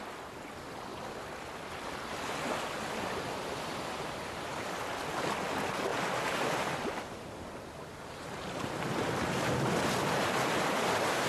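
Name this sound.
waves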